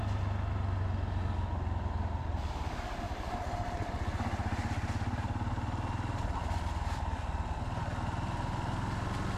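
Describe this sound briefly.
Yamaha Serow's single-cylinder four-stroke engine running on the move.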